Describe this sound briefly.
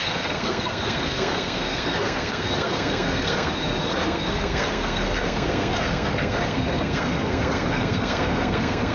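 Narrow-gauge steam train rolling slowly over jointed track.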